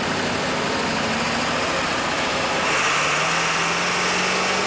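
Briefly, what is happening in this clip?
1999 Ford F-350's 7.3-litre Power Stroke V8 turbo-diesel running steadily with the truck on a chassis dynamometer for a power run.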